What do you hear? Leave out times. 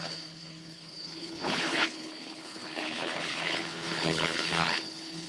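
T550 electric RC helicopter in flight, its motor and rotor whine sweeping up and down in pitch as it manoeuvres, with several louder swells as it passes near. A thin high whine holds steady underneath.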